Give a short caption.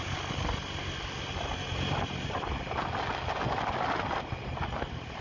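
Honda Tiger's single-cylinder four-stroke engine running steadily while riding, under wind and road noise.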